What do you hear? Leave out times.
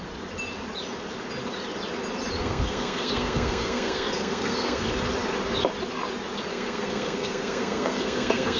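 A large honeybee colony buzzing steadily and loudly as its nest is opened and its comb cut out.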